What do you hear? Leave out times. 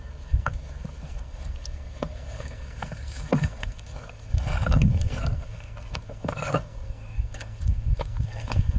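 Scattered sharp knocks and clicks.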